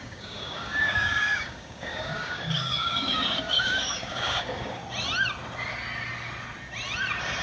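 Dinosaur calls played from an exhibit's speakers: shrill, whinny-like cries that rise and fall, repeating every couple of seconds, with held high notes between them over a low hum.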